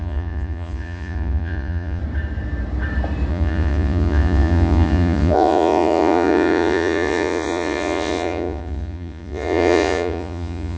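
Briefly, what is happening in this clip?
Norfolk Southern freight train led by an AC44C6M diesel locomotive passing close by: its horn sounds in several long blasts.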